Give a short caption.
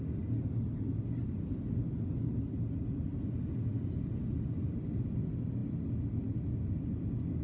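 Steady low rumble of a Boeing 737's engines and rushing air, heard inside the cabin from a window seat over the wing during the descent to land.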